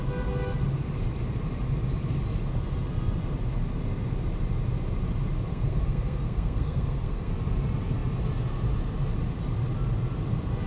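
Dense, slow-moving city traffic: motorbike, car and minibus engines running together as a steady low rumble.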